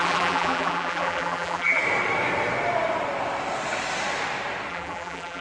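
Ice hockey play on a rink: a continuous scraping hiss, typical of skates on the ice, that slowly fades. About one and a half seconds in there is a sharp knock, like a stick or puck, followed by a short high steady tone.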